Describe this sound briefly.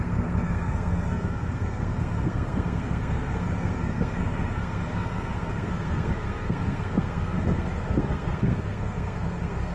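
D12E diesel locomotive's engine running steadily as the locomotive pulls into a tunnel, its sound slowly fading.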